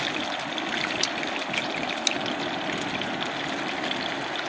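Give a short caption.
Steady rushing outdoor noise, with scattered small clicks and smacks of someone chewing grilled pig ear.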